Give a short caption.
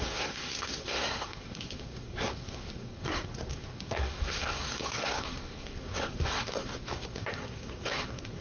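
Thick butter-type clay slime being squeezed and kneaded by hand, giving irregular sizzly crackles and pops as air is pressed through it.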